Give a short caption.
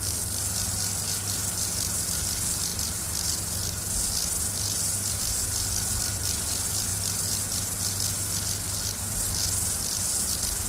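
Steady hiss with a low mains hum and a faint steady whine underneath, no distinct events: the background noise of an old film soundtrack transfer.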